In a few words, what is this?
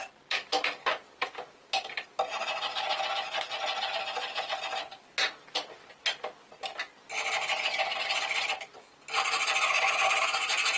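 file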